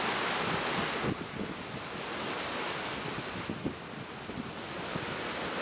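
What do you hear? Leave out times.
Wind buffeting the microphone on the deck of a motor yacht under way, over the rush of sea water along the hull and its wake.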